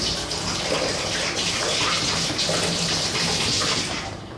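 Water running in a steady hissing stream, dying away about four seconds in.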